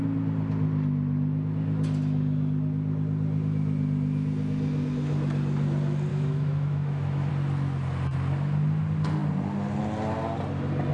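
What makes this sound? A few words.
car engine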